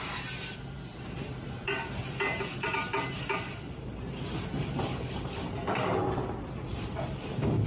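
Pre-rinse sprayer hissing briefly onto stainless steel fryer parts in a plastic dish rack, then a quick run of metal clinks with short ringing, and two louder knocks later as the parts are shifted in the rack.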